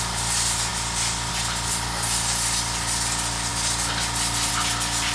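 Compressed-air blow gun hissing as it blows dust off a round scooter drivetrain part. It is a continuous loud hiss that swells and dips.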